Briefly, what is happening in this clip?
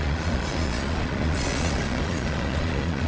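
Freight cars of a long mixed manifest train rolling past with a steady low rumble.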